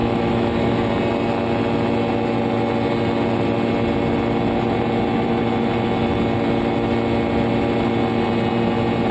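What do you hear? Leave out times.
Nano trike powered hang glider's JPX 320 engine and pusher propeller running steadily in flight, a constant engine note over a rushing noise.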